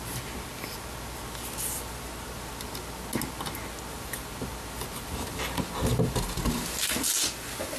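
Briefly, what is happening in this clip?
Small metal clicks and scrapes of hex keys working the retaining screws of KNS non-rotating trigger and hammer pins in an AR-15 lower receiver, holding one side while tightening the other.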